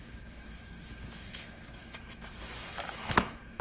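Hands rubbing a sheet of paper pressed onto a Gelli printing plate, a soft steady rubbing hiss as the paper is burnished to lift the paint. Near the end a few sharp paper crackles as the sheet is peeled off the plate.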